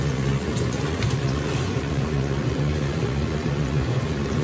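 Frozen shredded hash brown potatoes being poured from a bag into a pan of hot olive oil, with a steady low rumble and a noisy sizzle throughout.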